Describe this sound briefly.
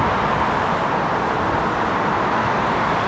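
Steady airport apron noise: a continuous rushing hum of jet aircraft and ground vehicles.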